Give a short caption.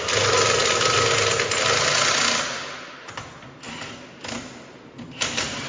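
Milwaukee 3/4-inch impact wrench rattling as it runs lug nuts onto a sprayer wheel on a light setting.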